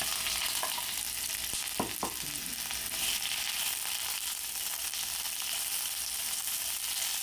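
Sliced onions dropped into hot oil in a cast-iron skillet, sizzling: the sizzle starts suddenly as they go in and holds steady while they are stirred with a wooden spoon. A few knocks sound about a half to one and a half seconds in.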